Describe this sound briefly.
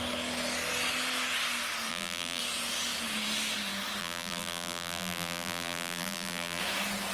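John Deere light pro pulling tractor's diesel engine running flat out under the load of a pulling sled.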